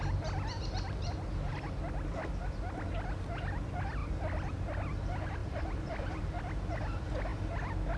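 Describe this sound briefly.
Guinea pig making a continuous stream of short, rapid squeaks over a low steady hum.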